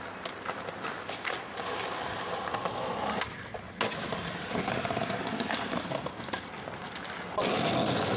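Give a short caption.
Skateboard knocks and clacks.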